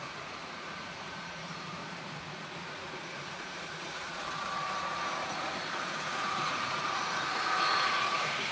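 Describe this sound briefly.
Model trains running around a layout loop.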